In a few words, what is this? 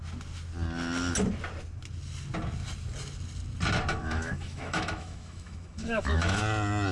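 cow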